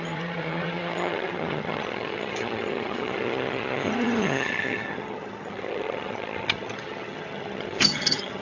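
Sharp clicks of flint pieces knocking together as a freshly struck flake and the biface are handled, the loudest pair about eight seconds in, over a steady engine-like hum and faint high bird chirps.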